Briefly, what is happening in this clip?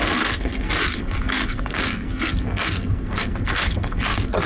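Close-miked eating sounds: crisp fried pani puri shells crunching and crackling as they are bitten, chewed and cracked open by hand. There are three louder bouts of crunching.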